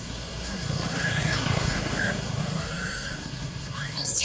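Baby macaque crying: thin, drawn-out whistling cries that slide up and down in pitch, then a louder shrill cry about four seconds in that sweeps up high and falls away. A low steady hum runs underneath.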